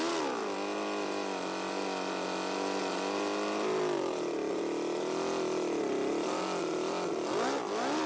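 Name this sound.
engine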